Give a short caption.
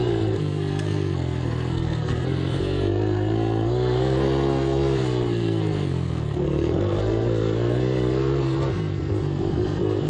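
A racing ATV's engine heard from on board, revving up and down continually as the rider works the throttle.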